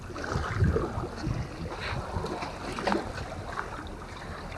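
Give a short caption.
Seawater sloshing and splashing against the rocks of a jetty.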